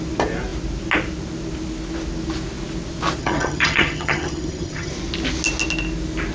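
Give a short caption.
Billiard balls clicking on a five-pin billiards table: a handful of sharp, separate clicks.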